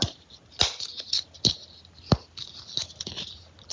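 A snowflake-shaped silicone dimple fidget popping under a thumb: about four sharp clicks a second or so apart, with soft rustling of the toy being handled between them.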